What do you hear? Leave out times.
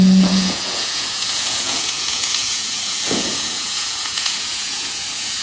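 Hot vulcanizing fire patch burning under a clamp on a rubber inner tube: a steady faint sizzling hiss as the patch's fuel pad burns to bond the patch over the puncture.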